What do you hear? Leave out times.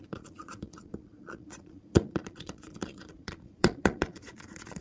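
Metal points of small scissors scraping and picking pressed eyeshadow powder out of a palette pan.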